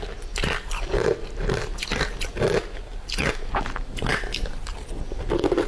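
Close-miked biting and chewing of frozen green sweet ice, with a run of sharp, irregular crunches about every half second to second.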